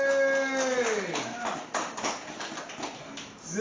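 A voice holds a long note, then slides down in pitch about half a second in. It is followed by a quick, irregular run of sharp percussive hits for the next two seconds.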